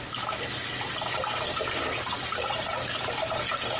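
Kitchen sink faucet running in a steady stream while a knife is rinsed under it.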